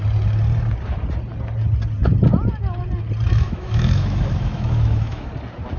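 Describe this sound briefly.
Toyota pickup's engine running steadily at low revs while crawling over rock, rising briefly a few times, with scattered light clicks and knocks.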